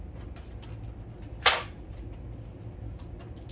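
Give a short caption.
Plastic clicks and clacks of a Nerf blaster being worked by hand to clear a jam.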